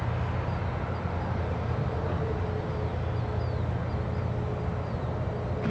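Low, steady rumble of a Boeing 737 MAX 8's CFM LEAP-1B jet engines, with a faint steady hum, as the airliner rolls along the runway after landing. Faint quick bird chirps come over it in the first half, and there is a single short click near the end.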